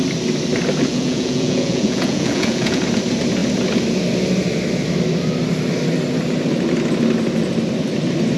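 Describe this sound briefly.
Yanmar compact excavator's diesel engine running steadily as the machine digs, swings and tracks, with a few faint clanks.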